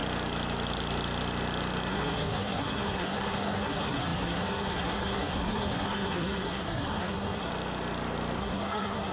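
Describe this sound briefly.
Carbureted gasoline engine of a Lincoln Electric Ranger GXT engine-driven welder running just after starting.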